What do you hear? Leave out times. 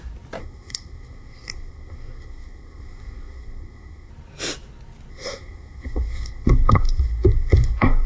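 A child chewing a marshmallow Peep, with soft, faint mouth clicks.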